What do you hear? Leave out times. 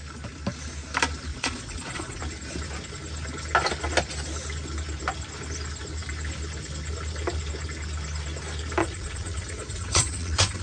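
Hammer striking the back of a blade held against a bamboo pole, chopping out rectangular mortise holes.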